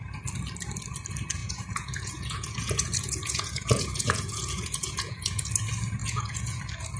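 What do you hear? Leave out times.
A small dog eating soft chicken, noodles and egg from a stainless steel bowl. Wet smacking and lapping, with a steady stream of small clicks against the bowl.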